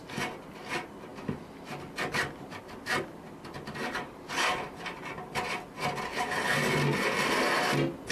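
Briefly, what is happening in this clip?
Scattered clicks and short metal scrapes as a screwdriver works on a Solidoodle 3 printer's extruder carriage and stepper motor.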